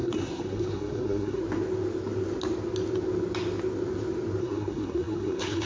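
A steel ladle clicking sharply against a stainless steel pot about eight times, spread unevenly, over a steady low hum.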